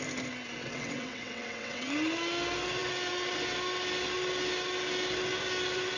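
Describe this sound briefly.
Electric hand mixer running steadily as its twin beaters cream a stiff butter, sugar and egg-yolk cookie dough in a glass bowl.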